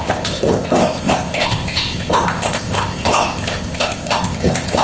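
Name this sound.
dog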